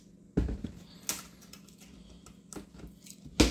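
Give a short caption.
Several sharp plastic knocks and clicks from a ventilated plastic snake tub being handled.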